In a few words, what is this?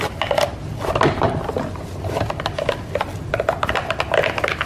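sponge scrubbing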